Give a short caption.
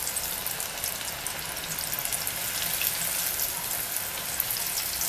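Breaded pork belly cubes deep-frying in hot soybean oil: a steady, dense sizzle peppered with many small pops.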